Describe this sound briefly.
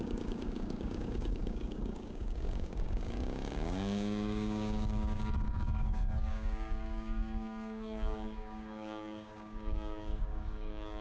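Large radio-controlled aerobatic plane's motor and propeller running at low power.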